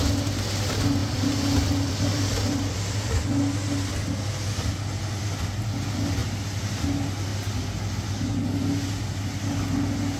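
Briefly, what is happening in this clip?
Small drum concrete mixer running: a steady, loud motor hum with a repeating churning pulse as the drum turns.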